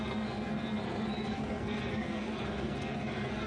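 Kitchen range hood extractor fan running with a steady low hum, over faint cooking noise from the stove as fried chicken is tipped from a pan into a pot.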